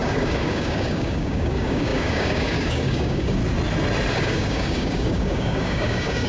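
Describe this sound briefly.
Norfolk Southern diesel freight locomotive passing a grade crossing.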